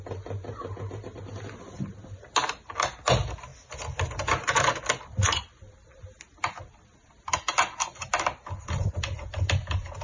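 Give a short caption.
Irregular bursts of small metallic clicks, taps and rattles as screws are undone with a precision screwdriver and the metal parts of a PS3's chassis are handled and lifted.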